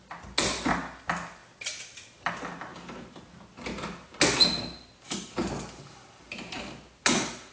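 Wire cutters snipping through old copper house wires at the back of an electrical receptacle: a series of sharp snaps, about seven over several seconds, one with a brief metallic ring.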